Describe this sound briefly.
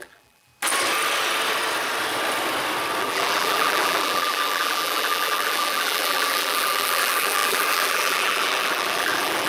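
Remote-control 1/6 scale Sherman tank chassis driving: its electric drive motors and gearboxes whine steadily over the running noise of the tracks, breaking off briefly a few times.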